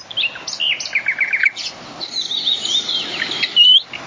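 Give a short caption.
Several songbirds singing: short whistled notes and rapid trills from more than one bird, over the steady rush of a mountain stream.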